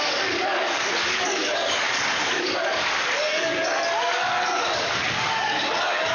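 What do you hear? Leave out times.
A basketball being dribbled on a hardwood gym floor, under the steady chatter and calls of many spectators' voices.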